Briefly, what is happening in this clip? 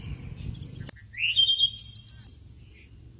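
Birds chirping.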